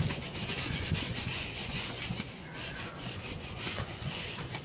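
Writing strokes: a pen scratching across a writing surface in faint, irregular short strokes.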